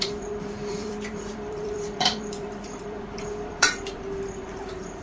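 Eating by hand from stainless steel plates: fingers working rice against the steel, with three sharp clinks of the plates, the loudest about two-thirds of the way in, over a steady low hum.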